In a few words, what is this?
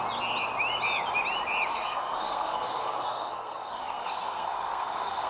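songbird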